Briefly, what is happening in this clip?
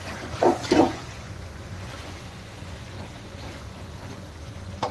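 Chicken, onion and tomato sizzling steadily in a kadhai while a slotted spatula stirs and turns them.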